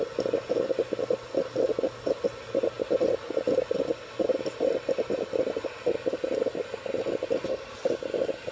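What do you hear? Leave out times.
Small espresso machine brewing, coffee spluttering into a glass carafe as a steady, unevenly flickering rush.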